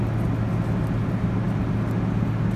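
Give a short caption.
Steady low drone of a ship's machinery, an unchanging hum at an even level, with a few faint clicks of a knife working a fish on a plastic cutting board.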